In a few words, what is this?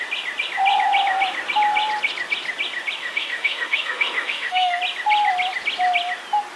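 dove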